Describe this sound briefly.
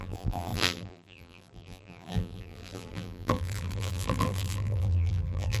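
Wet handling of a raw stingray by hand.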